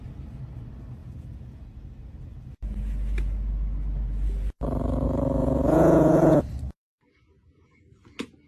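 A small dog growling, a loud wavering snarl of about two seconds partway through, at a toy grabber hand poked at it. Low rumbling handling noise comes before it, and faint clicks follow.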